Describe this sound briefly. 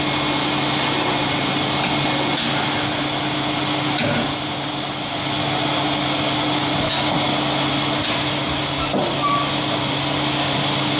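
Polar 155 X guillotine paper cutter and its Transomat unloader running, with a steady machine hum.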